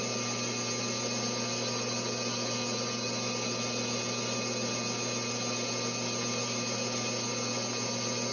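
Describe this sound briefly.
Steady electrical hum with a faint hiss underneath, unchanging throughout, with no kitten cries.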